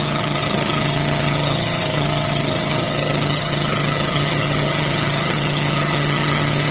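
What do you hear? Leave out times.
Outrigger fishing boat's small inboard engine running steadily under way, loud, with a rapid even beat.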